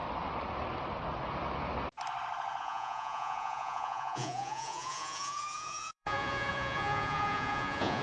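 Road traffic noise. After a sudden cut it gives way to an emergency-vehicle siren whose pitch rises steadily for about two seconds. A second sudden cut brings in several steady, sustained tones.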